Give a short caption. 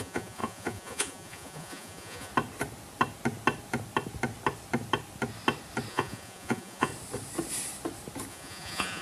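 Anycubic Photon S resin printer's Z-axis.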